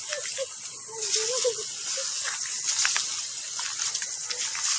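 A steady high-pitched hiss, with faint distant voices in the first two seconds.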